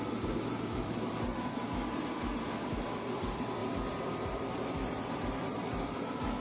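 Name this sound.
air compressor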